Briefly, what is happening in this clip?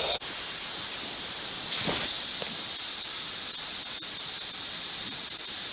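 Air hissing steadily out of four 37x12.5R17 off-road tires at once through a DIY four-tire deflation manifold as they are aired down.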